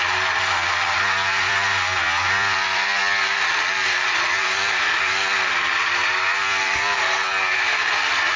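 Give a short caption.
Electric razor buzzing as it shaves a face, the pitch of the buzz wavering slightly up and down.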